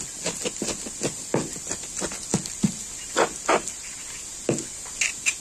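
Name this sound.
tapping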